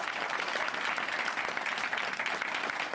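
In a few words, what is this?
applause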